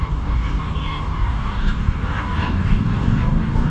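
Birds calling overhead, a run of short, repeated calls over a steady low rumble.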